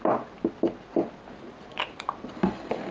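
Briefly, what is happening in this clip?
Irregular clicks and knocks of a metal spoon against a ceramic bowl as a baby is spoon-fed, with soft mouth sounds from the baby.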